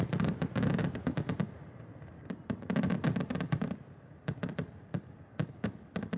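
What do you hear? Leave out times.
Fireworks display: aerial shells bursting in rapid volleys of sharp bangs and crackles with deep booms, in three clusters.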